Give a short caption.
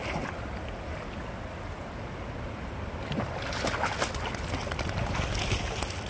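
Dogs splashing and wading in a fast-flowing creek, over the steady rush of the current.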